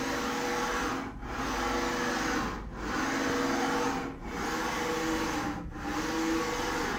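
Home-built epoxy granite CNC mill's table rapid-traversing at maximum speed, about 15 metres per minute, driven through ball screws by Delta servo motors. A steady whirring whine runs through each move and drops out briefly at each reversal, about every one and a half seconds.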